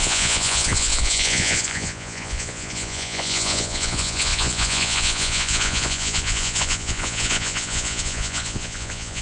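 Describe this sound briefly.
Stone roof roller rolling over a packed-earth roof, a continuous gritty crackling crunch as it compacts the mud to seal it against rain.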